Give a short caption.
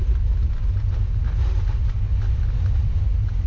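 Steady low rumble of a car's engine and road noise, heard from inside the cabin while it drives.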